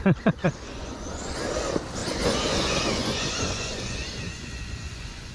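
8S brushless electric RC monster truck running across grass at a distance. Its motor and drivetrain whine rises about a second in, wavers up and down through the middle, and fades toward the end. Brief laughter near the start.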